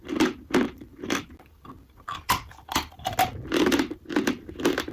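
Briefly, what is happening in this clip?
Lump chalk being chewed close to the microphone.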